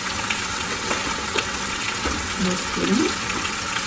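Chopped capsicum and tomatoes sizzling steadily in hot oil in a frying pan, with scattered small crackles.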